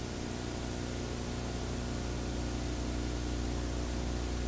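Steady hiss with a low electrical hum from the recording's sound system or audio chain, with no speech.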